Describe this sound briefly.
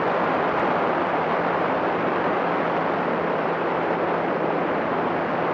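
Light aircraft in level cruise: its engine and propeller run steadily under a rush of airflow, with a constant low hum and no change in power.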